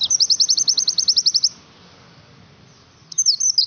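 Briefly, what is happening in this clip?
A pleci (white-eye) singing in fast high 'tembakan' bursts.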